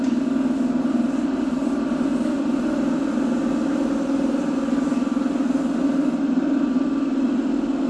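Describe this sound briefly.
A loud, steady low drone, like a running motor, with a faint mutter of voices.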